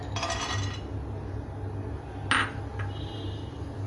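Shelled pistachios tipped into a nonstick frying pan, a brief rattle of nuts on the pan. About two and a half seconds in there is a single sharp clink, then a small click.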